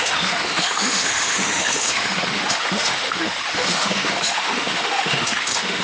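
A thin stream of water pouring steadily from a miniature model hand pump's spout and splashing into a small pool of water, with a few light clicks now and then.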